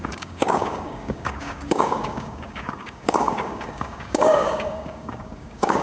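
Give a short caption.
Tennis rally on a clay court.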